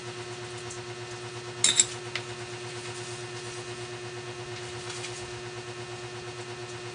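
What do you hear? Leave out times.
A steady low hum with a fainter, higher steady tone over it, broken by a few light clicks.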